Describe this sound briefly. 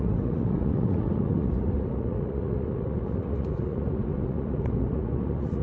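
Car driving at steady speed: a low road and engine rumble, with a faint whine that slowly rises in pitch.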